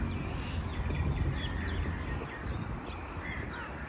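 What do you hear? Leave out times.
Many birds calling, in short calls repeated through the whole stretch, over a low rumble.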